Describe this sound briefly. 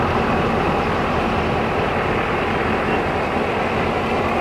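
Class 664 diesel locomotive's engine running steadily as the train pulls away, fading slowly as it recedes into the distance.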